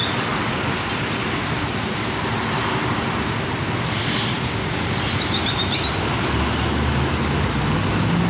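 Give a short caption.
Steady vehicle and traffic noise, with scattered faint high chirps and clicks.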